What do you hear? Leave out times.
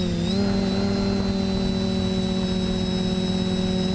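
Quadcopter's brushless motors and propellers heard from on board the aircraft: a steady multi-tone drone with a thin high whine above it. The pitch dips briefly several times as the throttle eases and picks up again.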